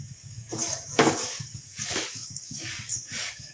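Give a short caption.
Metal spatula stirring dry puffed rice in a large metal kadai.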